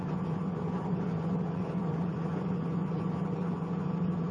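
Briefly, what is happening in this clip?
PE plastic film agglomerator running steadily: its motor and spinning cutter drum give a constant hum with a few fainter, higher steady tones.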